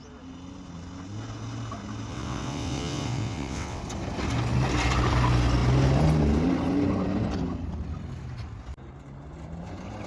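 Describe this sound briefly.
Modified Isuzu V-Cross pickup's diesel engine revving hard and easing off again and again as it drives over a dirt track, its pitch climbing and dropping with each push of the throttle.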